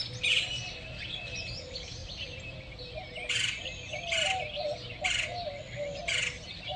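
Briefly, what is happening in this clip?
Morning chorus of several wild songbirds: overlapping chirps, rapid trills and whistled calls, with a lower, wavering call running beneath much of it.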